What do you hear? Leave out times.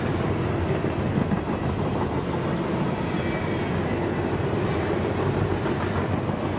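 Double-stack intermodal freight train rolling past at speed: a steady rumble and clatter of steel wheels on rail from the passing well cars.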